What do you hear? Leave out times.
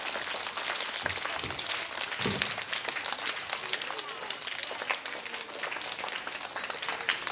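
Audience applauding steadily, a dense patter of many hands, with faint voices under it.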